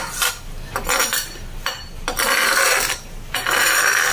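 Metal spatula scraping ground spice paste across a stone mortar: a run of rasping strokes of metal on stone, short ones at first and two longer ones in the second half.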